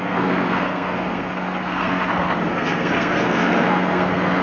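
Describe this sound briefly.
Propeller airplane's engines droning steadily in flight.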